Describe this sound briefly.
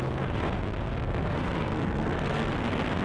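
Kawasaki KX250F's four-stroke single-cylinder motocross engine, loud and close.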